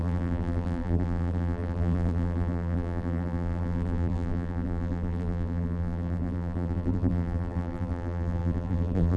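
Steady rumble of a car driving along a road, road and engine noise, with a deeper hum growing stronger from about six and a half seconds in.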